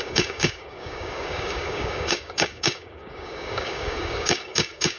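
A small hammer tapping a nail or screwdriver into a birch trunk to open a hole for tapping birch sap: three sets of three sharp taps, about two seconds between sets.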